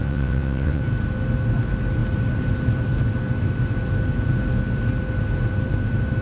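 Cabin noise of a Boeing 737-700 in flight, heard from a seat over the wing: the CFM56 turbofans give a steady low rumble with two steady whining tones on top.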